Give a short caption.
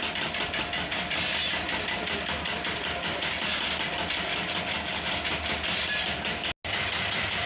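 Bamboo broom-stick making machine running: its electric motor drives belt-driven rubber rollers with a fast, steady rattle.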